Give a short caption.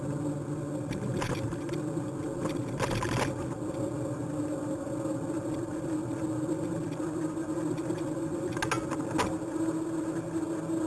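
A motor running at a nearly constant pitch, a steady droning hum, broken by a few short sharp knocks.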